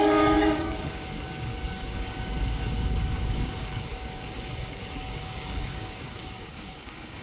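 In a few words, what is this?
diesel locomotive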